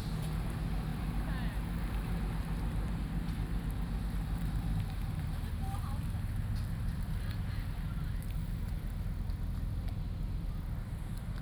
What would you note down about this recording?
Fishing boats, Traveling through, Sony PCM D50 + Soundman OKM II